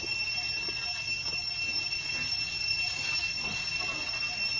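Forest insects trilling in a steady high-pitched ring of several unchanging tones, with a faint low chirp repeating about twice a second. Under it are faint soft clicks as a long-tailed macaque picks seeds out of a green lotus pod.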